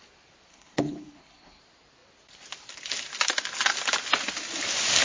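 A single axe stroke into wood about a second in. Then a leafy tree comes down, with twigs and branches snapping and leaves rustling, growing louder until just before the end.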